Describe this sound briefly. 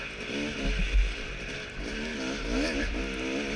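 Yamaha dirt bike engine revving up and down under the throttle over a steady rush of wind and tyre noise.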